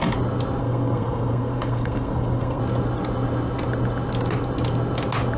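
Small flathead screwdriver prying at the plastic retaining tabs of a Dell laptop keyboard: scattered sharp plastic clicks and ticks, one just after the start and a cluster of louder ones near the end.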